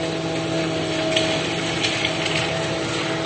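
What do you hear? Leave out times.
Steady mechanical hum over a constant hiss.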